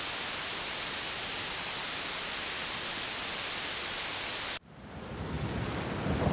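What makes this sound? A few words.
white noise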